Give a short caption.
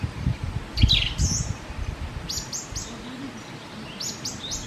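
Wild birds singing and calling: quick chirps and falling whistles.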